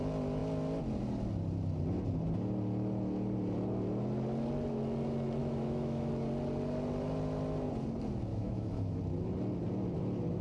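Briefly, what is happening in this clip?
Late model race car's V8 engine heard from inside the cockpit at racing speed. The pitch climbs and holds.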